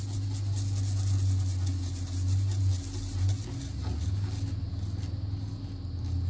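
Acetone being scrubbed across a circuit board to wash off residual flux: a rapid scratchy swishing that stops about four and a half seconds in. A steady low hum runs underneath.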